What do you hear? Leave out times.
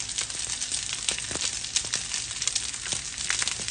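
Day-old cooked rice sizzling and crackling in a hot oiled non-stick frying pan, turned with a wooden spatula.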